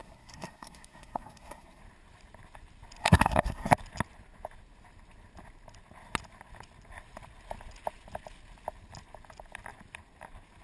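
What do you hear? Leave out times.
Norco Sasquatch fat bike riding over a leaf-covered dirt trail, rattling and clicking over bumps throughout.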